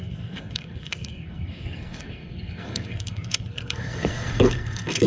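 Scattered clicks and light knocks of a fly rod being handled and pulled apart into its sections, with a busier cluster of clicks and rustling near the end.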